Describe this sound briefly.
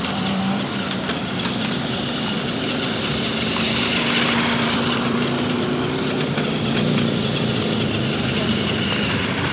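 Plarail toy train's small electric motor whirring as it runs around its plastic track, with the wheels rattling along the track joints.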